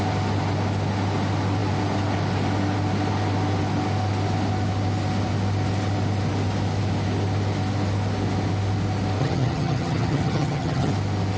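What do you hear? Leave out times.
Steady droning hum of a train running along the track, heard from inside the driver's cab of an electric locomotive, with a strong low hum and a couple of fainter steady higher tones.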